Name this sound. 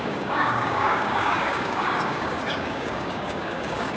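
dog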